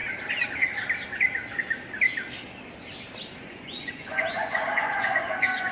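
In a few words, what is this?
rooster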